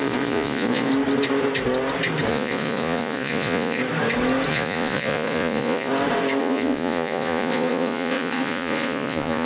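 Ford Cortina spinning car's engine held at high revs, its pitch wavering slightly up and down as the rear tyres spin and squeal. Short crackles are scattered throughout.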